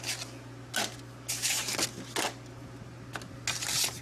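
Irregular clicks and knocks of objects being handled and moved about, about seven in four seconds, with a short rustle in the middle. A steady low hum runs underneath.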